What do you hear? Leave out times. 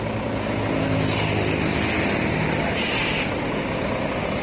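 Heavy trucks and passing road traffic running, with a drone of engines that rises and falls as vehicles go by. Four short bursts of air-brake hiss cut through.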